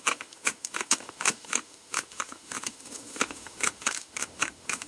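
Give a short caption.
Keys of a numeric keypad clicking and clattering in dense, irregular runs as a gel cleaner is pressed and worked over them, with a couple of brief lulls.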